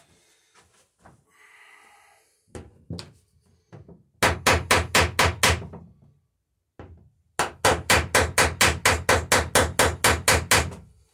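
Ball-peen hammer striking copper rivets in wooden boat planking: a quick run of about eight blows, a short pause, then a longer even run of about seventeen at roughly five a second, and a single blow near the end.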